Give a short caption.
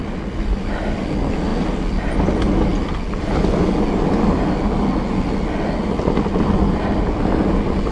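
Mountain bike rolling along a dirt trail: a steady rumble of tyres on the ground with scattered small knocks, and wind buffeting the microphone.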